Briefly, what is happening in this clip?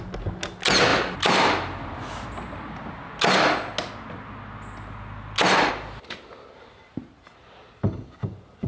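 Milwaukee cordless nailer firing nails through wood strips into a plywood panel.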